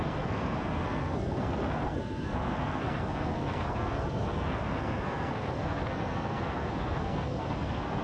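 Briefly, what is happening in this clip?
Small boat running under outboard motor power.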